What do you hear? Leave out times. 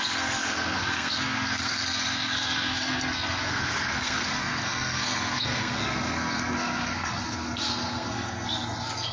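Outdoor ambience.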